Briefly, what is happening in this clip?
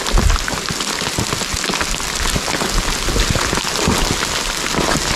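Rain falling during a thunderstorm: a steady hiss with many scattered sharp ticks of drops landing close by.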